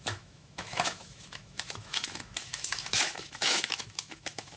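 Crinkling and tearing of a trading-card pack wrapper being opened, with cards being handled: a run of short crackles, loudest about three to four seconds in.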